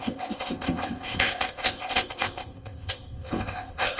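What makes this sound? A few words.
bolt fastening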